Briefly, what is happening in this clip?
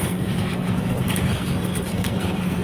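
A steady low engine drone runs underneath. A few sharp clicks and snaps stand out over it as sweet potato shoot tips are picked off by hand.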